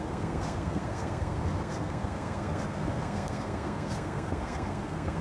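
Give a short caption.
Pen writing on paper: faint, irregular scratching strokes as numbers are written out, over a low steady hum.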